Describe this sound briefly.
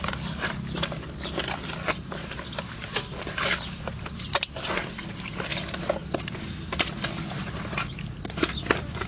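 Raw fish steaks being rubbed and turned by hand in a metal basin: irregular wet squelches and light knocks of fish against the metal, over a steady low background rumble.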